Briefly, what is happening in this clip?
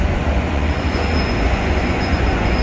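A commuter train approaching slowly.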